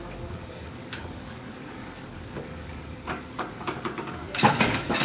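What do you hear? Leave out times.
A heavy truck tire on a steel tire-flip machine being heaved upright, with a few sharp clicks and clanks from the frame.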